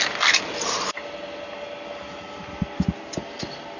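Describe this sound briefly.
Coarse rock salt mixed with egg white being scooped and packed by hand into a salt crust over a chicken in a roasting pan.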